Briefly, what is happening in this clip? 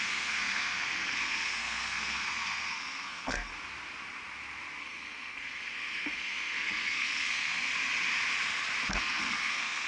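Car traffic passing through a street intersection, with two sharp clicks.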